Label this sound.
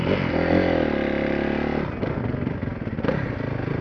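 motorcycle engine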